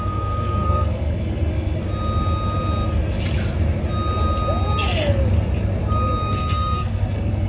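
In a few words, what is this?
reversing alarm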